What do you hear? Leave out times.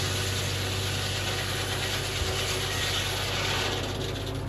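Straight-piped Farmall Super M four-cylinder engine running hard under load, driving a sawmill blade through a log with a hiss of cutting noise over the engine's deep drone.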